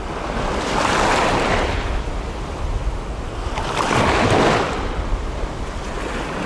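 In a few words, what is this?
ocean waves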